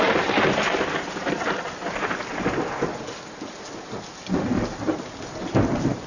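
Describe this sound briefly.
Heavy rain falling steadily.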